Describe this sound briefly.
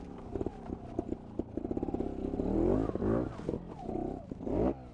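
Modern trials motorcycle ridden through a rocky section: the engine is blipped and revved again and again, its pitch rising and falling, over a steady run of knocks and clatter from the bike on the rocks.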